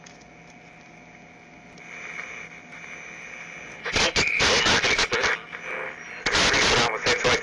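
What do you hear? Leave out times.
Panasonic Panapet AM radio being tuned across the dial: two clicks.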